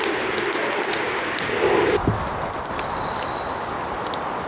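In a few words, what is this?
tarp, bird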